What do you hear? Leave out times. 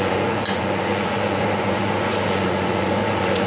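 A steady, low machine hum.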